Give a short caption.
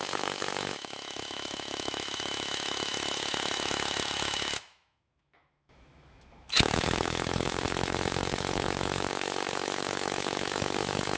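Two cordless impact wrenches, a DeWalt DCF894 and a Parkside PASSK 20 Li A1, hammering together as they drive long screws into a wooden log.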